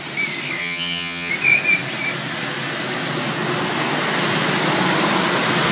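Red city bus approaching and pulling in on a wet road, its tyre hiss and engine noise growing louder, then cutting off suddenly about five and a half seconds in. A few high chirps sound between a half and two seconds in.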